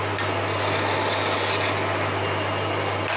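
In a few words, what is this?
wood lathe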